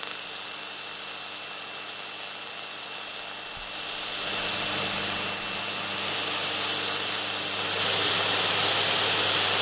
A clip of me turning on my radio and scrubbing through the frequencies. Includes button presses, turning the radio on and off, and setting up the tuner.